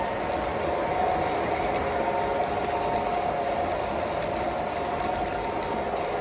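MTH O scale Great Northern model passenger train running along the track: a steady mechanical rolling and gear noise with a steady whine through it.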